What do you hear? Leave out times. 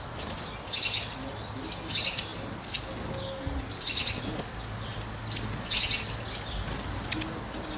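Eurasian siskins calling at a bird feeder.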